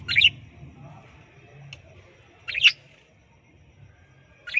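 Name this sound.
budgerigar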